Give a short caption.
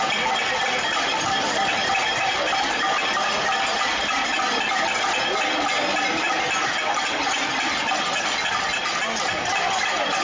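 A protesting crowd banging pots and pans (a cacerolada): a dense, steady metallic clanging and rattling with a ringing edge, without a break.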